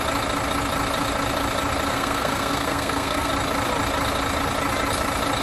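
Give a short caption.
Engine of a truck-mounted crane running steadily.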